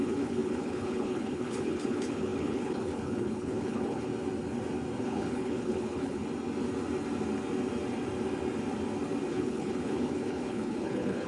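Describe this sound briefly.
Blacksmith's forge running with a steady, even rushing noise.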